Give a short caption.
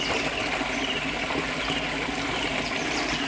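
Shallow stream flowing and trickling steadily.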